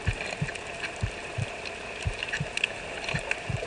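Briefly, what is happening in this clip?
Underwater sound through a waterproof camera housing: frequent irregular low knocks under a constant crackling hiss.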